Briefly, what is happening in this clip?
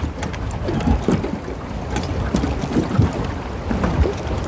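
Water lapping and gurgling against a small boat's hull, with scattered light clicks and knocks.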